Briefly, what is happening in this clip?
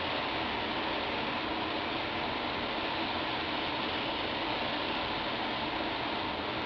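Steady rush of air in a paint spray booth with a light hum, mixed with the hiss of a SATAjet 4000 spray gun atomising paint.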